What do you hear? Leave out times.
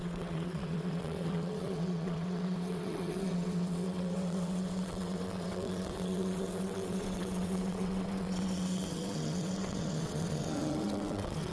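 Small motorcycle engine running at a steady cruising speed, its drone shifting slightly in pitch a few times, with wind rushing over the microphone.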